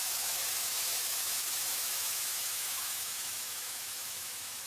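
Loud hiss and sizzle of cold water hitting freshly roasted semolina in a hot pan, boiling up with steam and slowly dying down: the water being added to the roasted sooji for halwa.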